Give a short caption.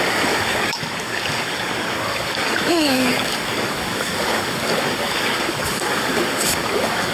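Lake water lapping and swishing softly around a swimmer treading water.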